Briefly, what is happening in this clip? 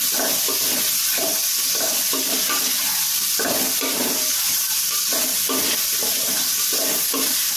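Sliced onions sautéing in a little coconut oil in an aluminium pressure cooker: a steady sizzle, with a wooden spatula scraping and stirring in repeated short strokes.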